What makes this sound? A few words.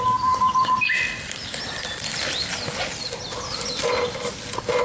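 bamboo shoot husk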